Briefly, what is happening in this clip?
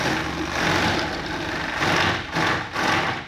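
Handheld rotary tool running and cutting into a plastic concentric vent pipe.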